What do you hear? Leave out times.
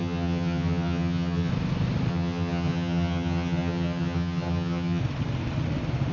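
Street traffic of motorized tricycles and motorcycles passing close by, their small engines making a steady, loud drone.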